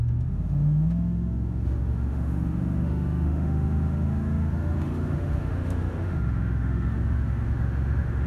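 Ford F-150 pickup heard from inside the cab, accelerating: the engine revs climb, drop back as the 4R70W automatic (rebuilt valve body and shift kit) upshifts about six seconds in, then climb again. A higher whine joins in the second half and stops just before the end.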